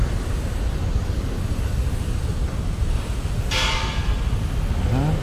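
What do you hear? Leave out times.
Motorcycle engine and street traffic, a steady low rumble.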